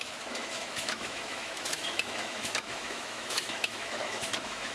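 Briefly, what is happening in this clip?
LAB8501 can labelling machine running, a steady mechanical whir from its conveyor and rotary feed table. Frequent irregular clicks and clinks come from aluminium drink cans knocking together and against the guides as they are fed past the label applicator.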